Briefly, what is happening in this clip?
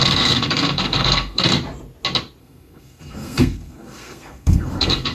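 Handling noise on a wooden Schacht Cricket rigid heddle loom: yarn warp threads rustling and a wooden apron rod scraping and tapping against the frame as the warp is repositioned. It comes in stretches.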